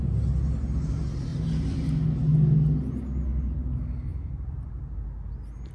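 A low rumble that swells to its loudest about one and a half to two and a half seconds in, then slowly fades away.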